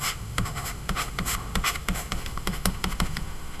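Stylus writing on a pen tablet: faint, quick scratches and taps of the pen strokes, a little louder near the end.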